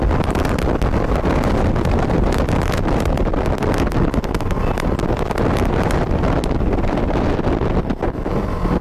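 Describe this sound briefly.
TVS Apache RR310's single-cylinder engine running steadily as the bike is ridden at low speed, heard from on the bike with wind noise on the microphone.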